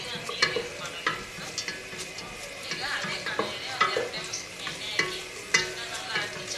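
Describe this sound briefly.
Wooden spatula stirring cooking onions in a steel pot: irregular scrapes and light knocks against the pot over a steady hiss.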